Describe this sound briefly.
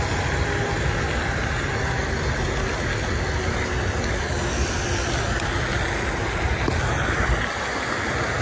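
Steady rushing water noise of a pond fountain splashing.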